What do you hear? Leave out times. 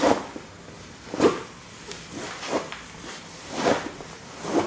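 Nike Air Force 1 sneakers stomping and treading on a plush stuffed dinosaur lying on a wooden floor.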